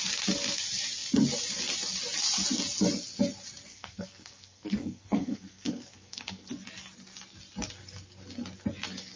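Minced garlic sizzling in oil in a nonstick pan while a silicone spatula stirs it, with short scrapes and taps of the spatula against the pan. The sizzle is strongest at first and fades after about three seconds, leaving mostly the stirring sounds.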